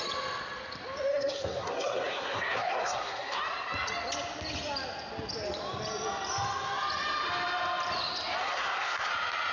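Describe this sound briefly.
Game sounds of a live basketball game in a reverberant sports hall: players' and spectators' voices calling out, with the ball bouncing on the court floor.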